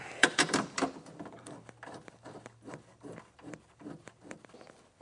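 A run of small clicks and knocks, dense in the first second and sparser after, from gloved hands handling metal parts of a snowmobile's rear suspension near an idler wheel.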